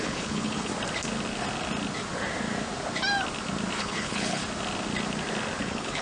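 Kitten purring faintly while held close, with a short high mew about three seconds in.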